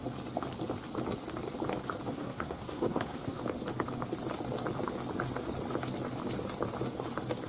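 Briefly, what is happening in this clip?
Breaded veal cachopo frying in hot sunflower oil in a frying pan.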